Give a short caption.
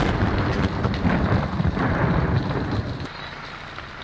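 Rain falling on standing floodwater: a loud, dense noise with a heavy low rumble.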